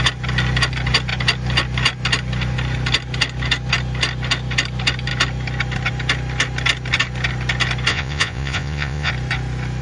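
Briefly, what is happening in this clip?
Engine running steadily at idle, powering the hydraulic track pin press.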